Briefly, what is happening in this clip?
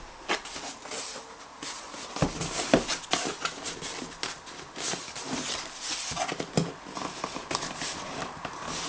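Cardboard graphics-card box being handled and opened by hand: scattered scrapes, taps and rubbing of cardboard.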